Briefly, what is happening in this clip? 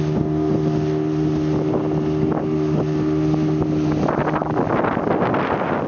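Outboard motor of a small open boat running at speed, a steady hum.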